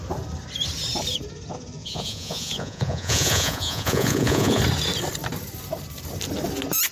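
Pigeons cooing and flapping their wings while their wire cage is opened by hand, with two sharp knocks close together near the end.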